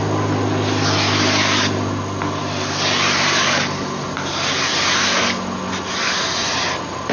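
Scraper dragged across a wood panel, pulling off excess grain filler and working it into the open grain: four long scraping strokes about a second and a half apart, over a steady low hum.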